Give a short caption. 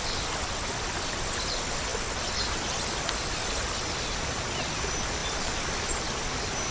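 Creek water running steadily, with small birds chirping and twittering throughout.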